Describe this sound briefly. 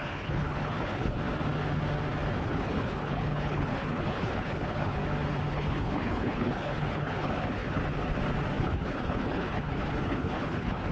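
Loud, steady industrial machinery noise.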